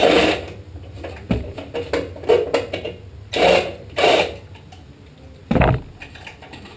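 Cordless impact driver running in three short bursts, backing out the screws that hold a small engine's throttle linkage, with small clicks of parts being handled and one sharp knock near the end as the throttle parts come off.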